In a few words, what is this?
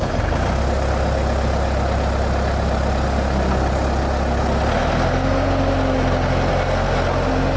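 skid steer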